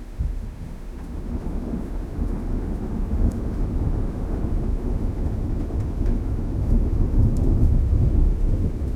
Childhood Home at, Rifle Range Rd, Kidderminster, Worcestershire, UK - A Place From My Life
I am dedicating this sound to this place. I lived here on this grass covered corner plot from my birth in 1946 to 1964. My late brother John was born on this spot in 1950. This was a happy place and full of memories for my family. The title on the map is our original address. The house has gone and whole area completely changed since then.
England, United Kingdom, 17 April 2021